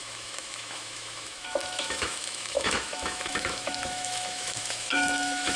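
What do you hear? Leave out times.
Diced onions frying in oil in a pot, stirred and scraped with a wooden spoon, with repeated knocks and scrapes of the spoon against the pot.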